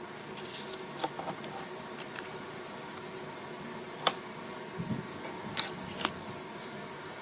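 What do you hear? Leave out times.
Small paper cut-outs being handled and laid onto a paper phone mock-up.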